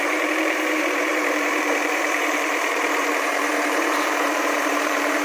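JCB 3DX backhoe loader's diesel engine running steadily at a constant pitch while the backhoe arm works.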